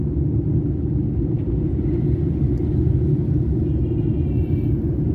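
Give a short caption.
Steady low rumble of engine and road noise heard from inside a moving vehicle in street traffic, with faint short high tones from the traffic now and then.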